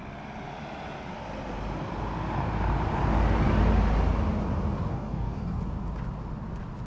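A car passing along the street, its engine and tyre noise swelling to a peak about three to four seconds in and then fading.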